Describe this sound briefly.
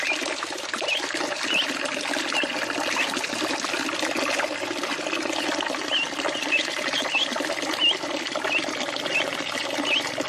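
Steady splashing and pouring of water in a shallow pool where ducks are bathing.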